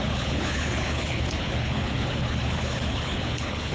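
A steady low hum with a couple of faint, short clicks.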